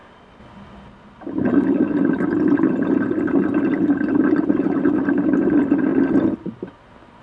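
Water bubbling and gurgling through the percolator and recycler chambers of a glass recycler bubbler rig as air is drawn through it. It starts about a second in, runs steadily, and stops abruptly near the end, with one short gurgle after.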